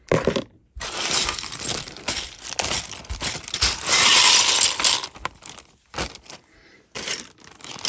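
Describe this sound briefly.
Loose old LEGO bricks being poured out of a plastic bag into a plastic colander, a dense clatter and rattle of hard plastic pieces with the bag crinkling. Two bouts of pouring.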